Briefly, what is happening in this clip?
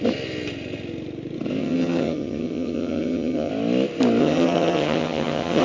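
Husqvarna WR300 two-stroke dirt bike engine revving up and down on a rocky trail, its pitch rising and falling again and again.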